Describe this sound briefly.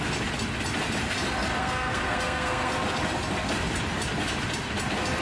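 Freight cars rolling steadily past over a grade crossing, wheels clacking on the rail.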